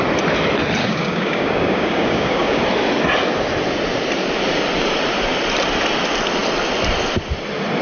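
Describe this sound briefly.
Steady wash of shallow seawater and surf with wind buffeting the microphone, broken by a few brief knocks.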